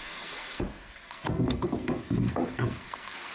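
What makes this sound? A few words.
running water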